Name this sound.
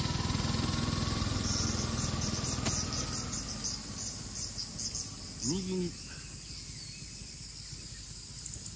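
golf shot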